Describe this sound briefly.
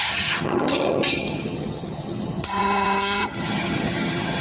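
GWEIKE fiber laser tube cutter cutting holes in a round metal tube.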